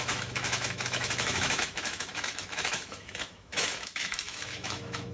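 Dry crumble mix shaken out of its packet onto the fruit: a rapid patter of small ticks with packet crinkling, dense for about two seconds, then sparser shakes and one louder shake nearly three and a half seconds in.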